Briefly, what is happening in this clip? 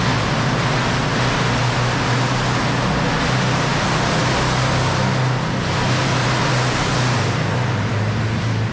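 Kawasaki Teryx side-by-side's V-twin engine running steadily while driven, with tyres throwing water and mud on a wet rock tunnel floor.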